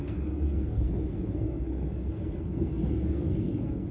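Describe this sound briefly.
A passenger train running, heard from inside the carriage.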